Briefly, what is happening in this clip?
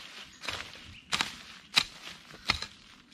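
Axe chopping down into the ground to dig out a spring bamboo shoot.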